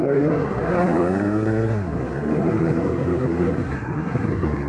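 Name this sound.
motorcycle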